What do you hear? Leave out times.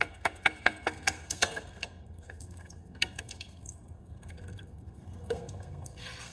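Hand work on a BMW S54 engine's cooling system as the coolant hard pipe under the water neck is removed.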